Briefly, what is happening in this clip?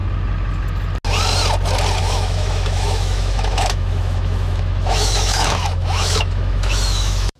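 Handheld power drill running in bursts while driving bolts into a camper tie-down bracket, its whine rising and falling with the trigger, over a steady low hum.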